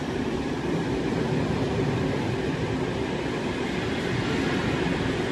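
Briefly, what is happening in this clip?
Graffiti-covered SNCB passenger train rolling out past the platform: a steady rumble of coaches and wheels on the track with a low hum.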